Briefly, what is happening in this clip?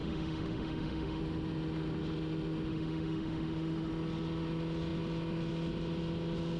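Suzuki GSX-R600 inline-four motorcycle engine running at nearly steady revs while riding, its pitch drifting slightly down and back up, with wind rush over the microphone.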